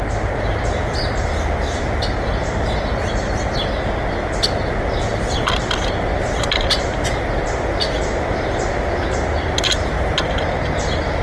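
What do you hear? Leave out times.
Steady muffled background rumble.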